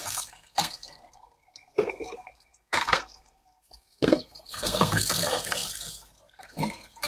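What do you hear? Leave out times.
Kitchen tap running into the sink in several stretches, broken by short pauses, as raw pork and chicken are rinsed under it by hand.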